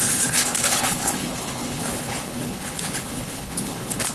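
Cables and plastic RCA plugs being handled and brought together on a tabletop: a cluster of rustles and clicks at the start, then scattered single clicks, with a sharp one near the end.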